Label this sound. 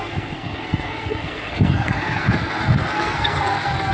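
tractor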